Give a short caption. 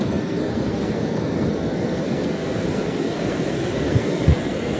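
Surf breaking on a sandy beach, with wind buffeting the microphone.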